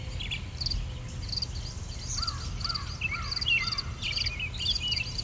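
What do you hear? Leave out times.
Outdoor nature ambience: insects chirping in a steady pulsing rhythm, with birds giving many short chirping calls over the top and a low rumble underneath.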